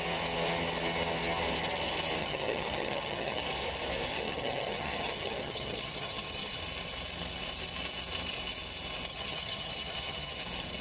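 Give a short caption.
Flux-core wire-feed welding arc crackling steadily during a long continuous vertical bead on structural steel.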